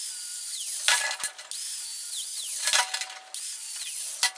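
Angle grinder with a cut-off disc slicing through braided oil-cooler hose at a taped mark, in three short bursts of high whine, the pitch dropping away as the disc slows after the later ones.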